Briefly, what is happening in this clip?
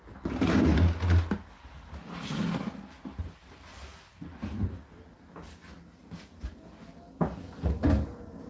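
A series of irregular knocks and thumps.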